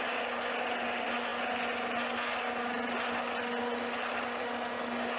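Drill press running, its 7 mm twist bit boring into a basswood pen blank: a steady motor hum under a cutting hiss that comes and goes. The sound stops just before the end.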